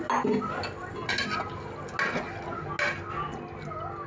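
Metal ladle stirring a watery vegetable curry in an aluminium pressure cooker, with three sharp knocks of the ladle against the pot about a second apart.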